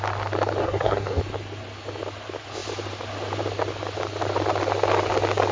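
Vintage Toshiba stand fan with a cast-iron base running on speed 1: a steady low motor hum with faint air noise and scattered light ticks.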